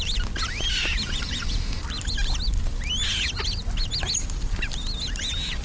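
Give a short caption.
Eurasian coots and mallards calling as they forage at close range: many short, high calls from the coots mixed with mallard quacking.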